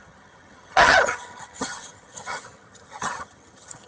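A pit bull–type dog barks once, loudly, about a second in. A few fainter short sounds follow.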